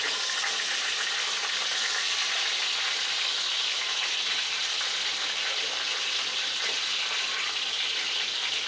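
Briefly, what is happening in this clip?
Chicken pieces frying in hot oil in a kadai: a steady sizzle.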